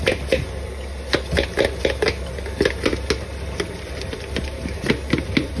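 A bottle brush scrubbing inside a plastic baby bottle: quick clicking strokes in short runs of three or four, about four a second, with the tap running faintly beneath.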